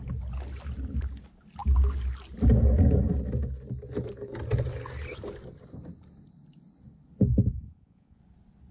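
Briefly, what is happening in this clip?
Kayak paddle strokes.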